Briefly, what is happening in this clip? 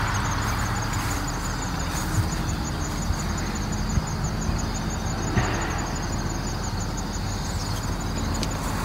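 A cricket chirping faintly in a steady, even rhythm of short high chirps, over a low hum of distant traffic.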